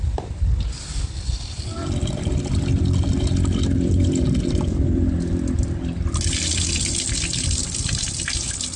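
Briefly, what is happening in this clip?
Water pouring and splashing.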